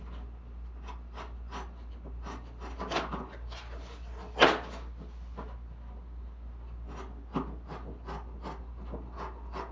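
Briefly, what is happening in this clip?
Scissors cutting through fabric on a wooden table: irregular snips, with the blades scraping along the wood.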